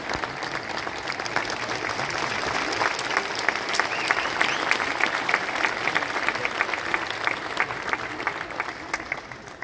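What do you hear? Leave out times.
Large audience applauding.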